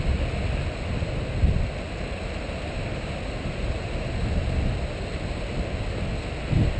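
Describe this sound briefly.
Heavy storm rain pouring down as a steady rush of water, with low rumbles underneath.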